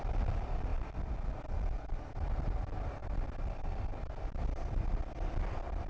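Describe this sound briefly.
Wind rushing over the microphone of a Royal Enfield Himalayan motorcycle on the move, with engine and road noise beneath.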